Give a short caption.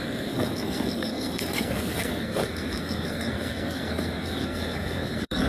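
Outdoor pondside ambience: a steady hiss with insects chirping in a fast, even rhythm.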